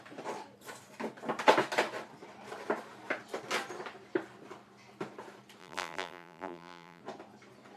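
A dog biting and pushing an empty plastic milk bottle about, the thin plastic crackling and knocking in irregular bursts. The crackles are loudest about one and a half seconds in and thin out toward the end.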